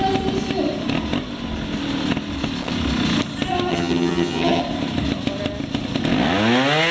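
Trials motorcycle engine ticking over with short throttle blips, then a sharp rev that rises and falls near the end as the bike launches up onto a tall wooden box. A voice talks over the engine in the first half.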